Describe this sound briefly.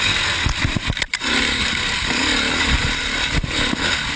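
Enduro dirt bike engine revving up and easing off in repeated surges as it is ridden over a rough dirt trail, with several sharp knocks and clatter along the way.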